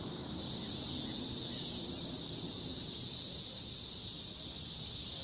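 Chorus of periodical cicadas, many males singing at once in a steady, loud, high-pitched whine: their mating call. Low wind rumble on the microphone underneath.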